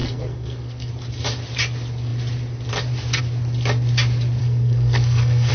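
Coconut-milk sauce with crab and vegetables coming to the boil in a pan, bubbling with irregular small pops. A steady low hum runs underneath.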